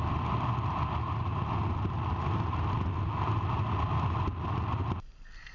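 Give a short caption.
Longboard wheels rolling fast down an asphalt road with wind rushing over the microphone: a steady rumble and hum.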